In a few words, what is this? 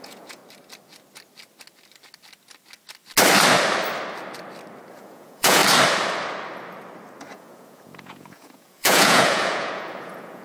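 rifle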